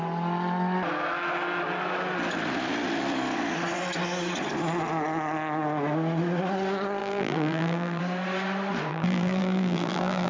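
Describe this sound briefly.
A series of rally cars at full throttle out of corners, one after another. Each engine revs up with rising pitch and drops sharply at each upshift.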